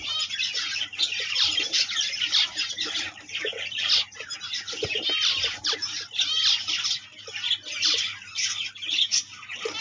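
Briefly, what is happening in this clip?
Many small finches chirping and calling together, a dense, continuous high-pitched chatter.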